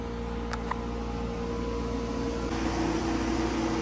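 Steady mechanical hum with several held tones, growing slightly louder, with two faint clicks about a second in.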